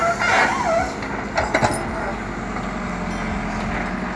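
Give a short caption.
CAT backhoe loader's diesel engine running steadily under load while the rear bucket digs. Several brief wavering high squeals and scattered knocks come over it.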